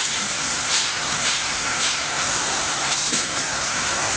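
Automatic shrink-wrap packaging line running: a steady, loud machine din with short hissing swishes recurring about every half second to a second.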